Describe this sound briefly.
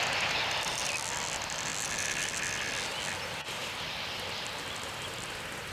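Distant engine drone, steady and slowly fading, with a few faint bird chirps.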